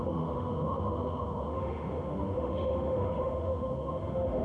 Litvínov, Czech Republic - Kopisty (the inside of the pipes)
Most Basin, North Bohemia
These sounds were recorded in the area of the former village of Kopisty. Kopisty was demolished (in the 70's) to make way for the expanding mines and petrochemical industries. There are many kilometers of pipes in the landscape. There is a black liquid tar flowing inside these pipes. Equipment: Fostex FR2, contact microphones.